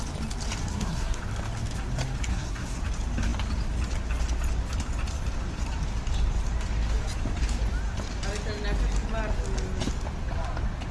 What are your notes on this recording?
atmosphere at the Fluxus Bridge